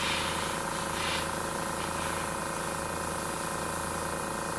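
Airbrush spraying paint with a steady hiss of air, over the steady hum of its air compressor running.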